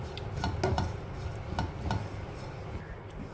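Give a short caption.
A spatula stirring and scraping grated dry coconut as it toasts in a nonstick kadhai, with about eight scattered light taps of the spatula against the pan.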